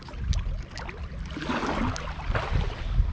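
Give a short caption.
Wind rumbling on the microphone over a shoreline.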